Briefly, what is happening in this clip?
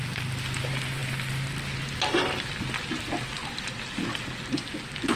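Lumpia (spring rolls) deep-frying in hot oil in a wok: a steady sizzle with fine crackling.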